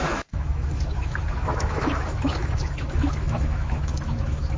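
Wet eating sounds: seafood being chewed and pieces handled with fingers in a pot of chili oil, small scattered wet clicks and drips over a steady low rumble. A brief cut to silence comes about half a second in.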